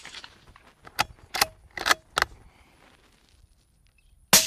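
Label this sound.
rifle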